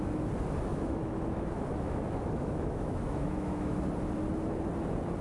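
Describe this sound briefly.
A stock Mazda Miata's four-cylinder engine driven hard through an autocross course. The engine note climbs under throttle and drops back several times, under a dense rushing noise.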